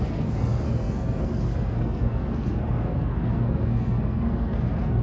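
Steady low engine drone of the cruise ship Star Legend passing close by on the river, over a background hum of outdoor city noise.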